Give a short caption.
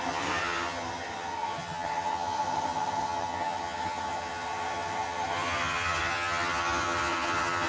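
Hair dryer blowing wet acrylic paint across a painted box top.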